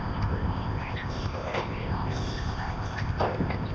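Distant voices of players and spectators calling out across a lacrosse field, faint and brief, over a steady low outdoor rumble.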